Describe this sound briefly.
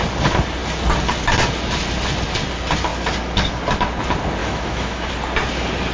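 A metal spoon clinking and tapping against a metal muffin tin and a mixing bowl as filling is spooned into biscuit cups.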